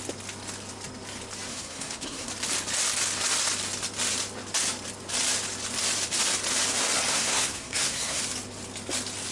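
Thin plastic bag crinkling and rustling in irregular bursts as it is handled and packed by hand, over a low steady hum.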